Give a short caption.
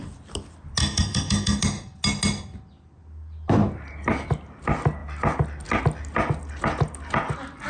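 A spoon clinking and scraping in a glass bowl as a filling is mixed.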